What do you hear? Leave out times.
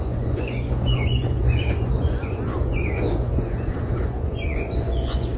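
Many small birds chirping, with dense short repeated calls all through, over a steady low background hum.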